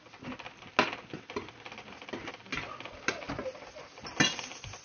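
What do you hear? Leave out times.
Onions, ginger-garlic paste and tomato chunks frying in a stainless steel skillet, sizzling, with a metal spoon clicking and scraping against the pan as they are stirred.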